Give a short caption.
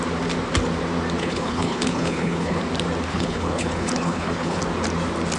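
A steady low hum throughout, with faint scattered clicks and rustles of small toys and plastic packaging being handled.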